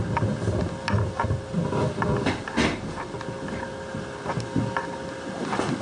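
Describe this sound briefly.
Scattered clicks, knocks and rustles of a handheld camera and footsteps moving through a small room, over a faint steady hum from laboratory equipment.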